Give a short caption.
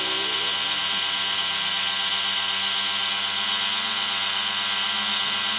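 Air spray gun hissing steadily as wood finish is sprayed onto a wooden bed, over a steady machine hum.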